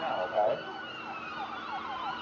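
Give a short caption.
Several emergency-vehicle sirens sounding at once: fast yelping sweeps over slower wails, with one long tone falling steadily in pitch.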